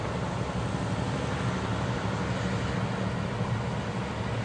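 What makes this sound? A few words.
railbus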